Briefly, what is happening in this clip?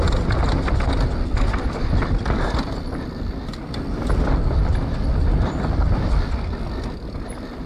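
A Canyon Spectral full-suspension mountain bike ridden fast down a dirt trail: tyres rolling over the ground, with the chain and frame rattling and knocking over the bumps. Wind rumbles over the action-camera microphone, and the loudness rises and falls with speed.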